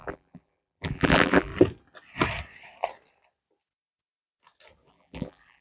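Plastic packaging of wax melts rustling and crinkling as they are handled, in several short bursts with pauses between them.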